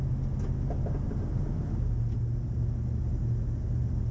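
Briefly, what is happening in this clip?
1972 Chevrolet C20 pickup driving along a street, heard from inside the cab: a steady low engine rumble mixed with road noise.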